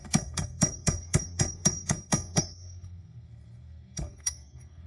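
A steel punch struck with a hammer to drive the pad-retaining pins home through a Girling brake caliper: quick metallic taps, about four a second, each with a short ringing tone. The tapping pauses a little past halfway and comes back with a couple of taps near the end.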